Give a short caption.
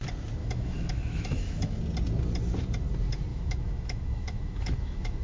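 Car cabin noise: steady low engine and road rumble while driving.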